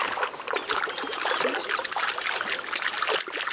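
Irregular splashing and trickling water as a hooked cutthroat trout thrashes at the surface while it is landed.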